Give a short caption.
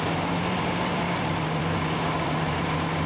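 Cat 769D off-highway dump truck's V12 diesel engine running steadily under load.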